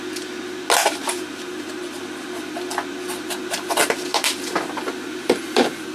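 Sharp clicks and light knocks of small objects being handled on a workbench: one about a second in, a quick cluster around four seconds, and two more near the end, over a steady low hum.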